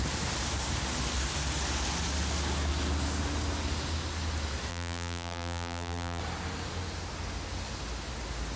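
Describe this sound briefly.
Traffic on a wet city street: a steady hiss of tyres on wet asphalt with a low rumble underneath.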